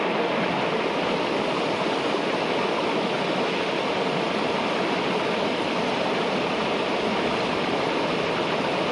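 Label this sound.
waterfall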